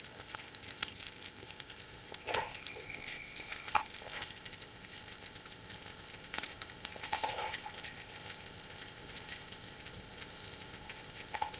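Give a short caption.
Fish pieces sizzling in oil in a frying pan.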